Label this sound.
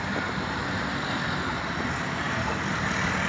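traffic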